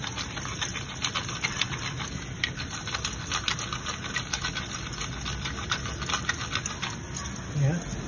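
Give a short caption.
Pepper mill being twisted over a saucepan of tomato sauce.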